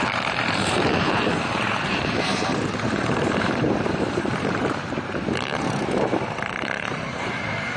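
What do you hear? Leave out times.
Several vintage motocross bikes' engines revving and changing pitch as they ride a dirt track.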